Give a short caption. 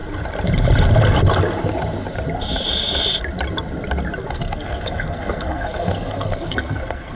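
Scuba diver breathing through a regulator underwater.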